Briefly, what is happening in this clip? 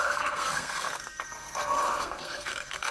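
Small electric inspection rover with crawler tyres driving over gravel and dirt. Its drive motors and gears whine in about three surges as it moves, with scraping and crunching from the tyres and chassis.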